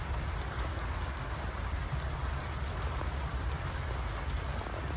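Steady rain falling, with many small drop hits ticking through an even hiss.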